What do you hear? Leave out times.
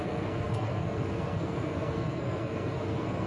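Vehicle engine and tyre noise heard from inside the cab while driving on a snow-covered road: a steady low rumble with a constant whine over it.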